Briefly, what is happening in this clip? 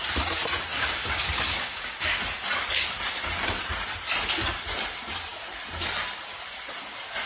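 Two huskies play-wrestling: scuffling bodies, paws and claws on a dog bed and wooden floorboards, with irregular knocks and thumps.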